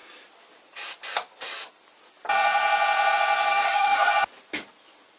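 Aerosol can of brake cleaner sprayed onto an overheating nylon workpiece and drill bit to cool them: a few short hissing squirts, then one long spray of about two seconds with a whistling tone in the hiss, then a last short squirt.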